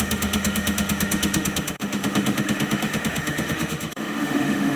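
Metal lathe taking a facing cut across the front face of a cast wheel. The machine runs steadily with a rapid, regular pulsing of about seven beats a second.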